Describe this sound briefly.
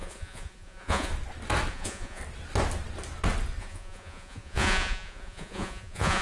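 Fists striking a hanging heavy punching bag: about eight hard thuds at an uneven pace, each with a short rattle after it. The last two hits are the loudest.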